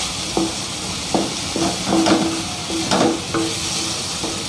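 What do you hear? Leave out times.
A wooden spatula stirs and scrapes shredded cabbage stir-fry (cabbage poriyal) around a metal kadai, knocking irregularly against the pan, over the sizzle of frying. The cabbage is in its last stage of cooking.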